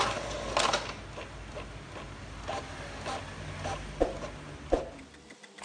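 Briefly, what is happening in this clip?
Epson ink-tank inkjet printer printing a page: its mechanism runs with a steady low drone and a few sharp clicks.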